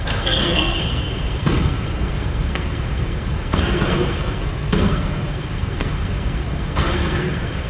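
Basketballs hitting a hardwood gym floor during a three-point shooting drill: a sharp bounce about every three seconds, with softer hits between, over a steady low hum.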